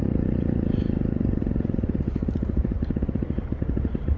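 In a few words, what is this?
snow leopard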